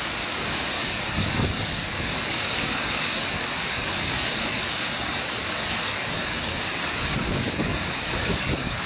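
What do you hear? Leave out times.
A 70 m waterfall falling into its plunge pool: a loud, steady rush of water, heavy in hiss, with no breaks.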